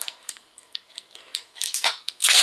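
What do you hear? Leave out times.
A plastic tub of whipped cream being handled and scooped from, off camera.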